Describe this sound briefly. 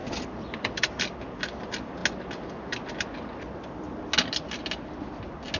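Small metal clicks and rattles of an Allen key working the nuts and washers that hold a wind deflector to a car's roll bar, coming in irregular bunches.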